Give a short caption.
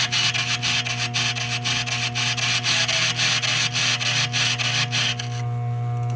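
Antique sandstone grinding wheel turning with the steady low hum of its treadmill DC motor, while a dressing tool is pressed against its face in three long rasping passes to grind down the high spots and true the stone. Between passes only the motor hum is heard.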